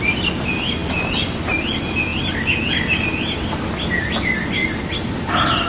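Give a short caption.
Birds calling.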